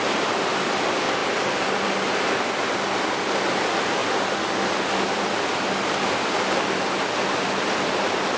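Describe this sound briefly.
Waterfall rushing steadily as it plunges onto rock and churns into white water.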